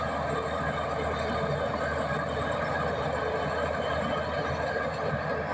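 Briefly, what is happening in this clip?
Komatsu D61EX crawler bulldozer working under load, its diesel engine and steel tracks running together as the blade pushes a heap of soil. The noise is steady and dense, with a low hum beneath and no break.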